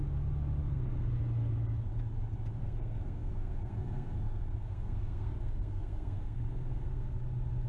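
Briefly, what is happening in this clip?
Western Star dump truck's diesel engine heard from inside the cab while driving, a steady low drone whose pitch steps up and down several times as the engine speed changes.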